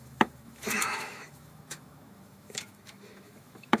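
A few scattered sharp metal clicks and knocks as a ratchet with socket extension is handled against engine parts, with a short rasping noise about a second in.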